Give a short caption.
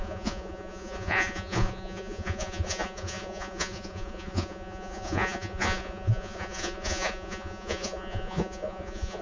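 Scattered sharp taps and clicks of handling at a desk, a dozen or so spread unevenly, over a low steady electrical hum.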